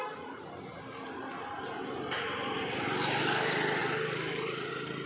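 A short vehicle horn toot, then a motor vehicle passing close by, its engine hum and road noise swelling to a peak and fading away.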